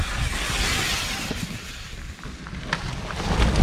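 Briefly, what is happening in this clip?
A mountain bike riding past on a wet, muddy trail.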